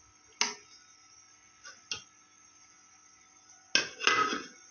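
Steel ladle clinking and scraping against the side of a metal cooking pot while chopped ridge gourd is stirred. A few sharp knocks, with the loudest cluster near the end.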